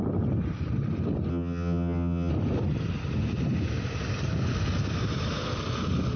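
Strong dust-storm wind buffeting the microphone: a loud, steady, rumbling rush of noise that runs on without a break.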